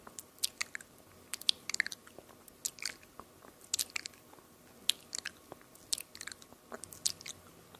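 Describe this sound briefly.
ASMR mouth sounds made close to a microphone.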